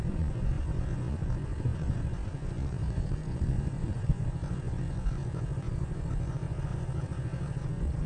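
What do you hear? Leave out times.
Steady low rumble with wind buffeting the microphone as the camera travels forward along a narrow paved path, no distinct engine note or separate events standing out.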